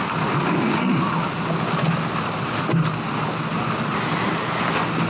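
Room tone with a steady low hum and faint rustling, broken by one sharp knock about two and a half seconds in.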